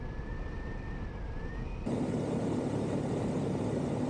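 Adventure motorcycle riding at road speed: steady engine drone mixed with wind rush on the camera, with a faint steady whine at first. About two seconds in the sound changes suddenly to a louder drone with a stronger engine hum.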